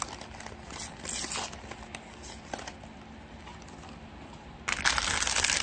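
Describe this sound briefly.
Thin plastic snack-bread wrappers and a small sticker pouch being handled, crinkled and torn open by hand: irregular crinkling throughout, with several louder bursts of rustling and tearing.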